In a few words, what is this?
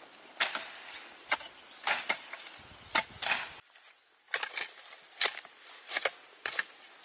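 wood knocking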